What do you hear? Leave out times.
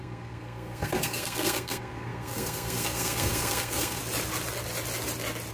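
Thin plastic bags crinkling and rustling as foam takeout containers are slipped into them and wrapped, in two stretches.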